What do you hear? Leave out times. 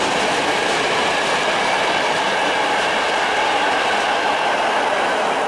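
Freight train of open-top coal wagons rolling past, the wagons' steel wheels running on the rails with a steady rumble and faint high ringing tones.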